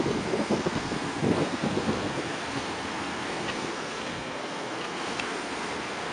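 Steady rush of river water running through narrow rock channels, with a few light knocks in the first couple of seconds.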